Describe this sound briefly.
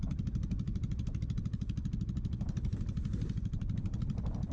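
Small wooden motorboat's engine running steadily at cruising speed, with water splashing off the hull.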